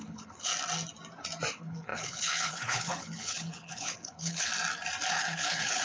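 Bubble wrap and packaging being unwrapped by hand: irregular crinkling and rustling with small clicks, coming in clusters.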